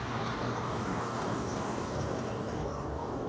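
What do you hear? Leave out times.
Hydromassage bed running: pressurised water jets rushing against the underside of the bed's membrane over the steady hum of its pump.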